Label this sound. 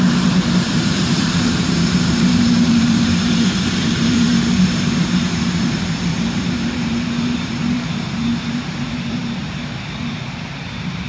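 jet airliner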